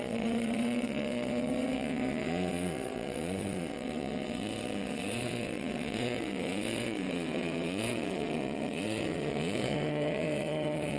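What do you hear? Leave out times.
Internal-combustion engine of a radio-controlled Ultimate aerobatic biplane flying overhead.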